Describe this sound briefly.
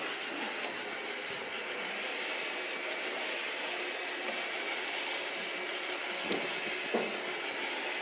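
Dirt Devil Fusion robot vacuum cleaner running with a steady high whirring hiss.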